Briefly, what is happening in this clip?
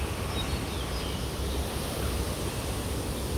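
Outdoor ambient noise, a steady low rumble.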